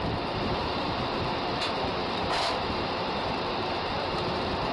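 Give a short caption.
Loud, steady machinery noise on an offshore drilling rig's floor while pipe is pulled out of the hole.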